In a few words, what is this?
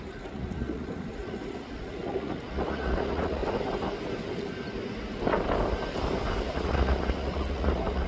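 jet airliner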